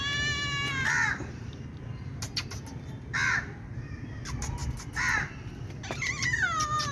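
Calico cat meowing: a long meow at the start and another long one, falling in pitch, from about five and a half seconds in, with three short harsh calls between them.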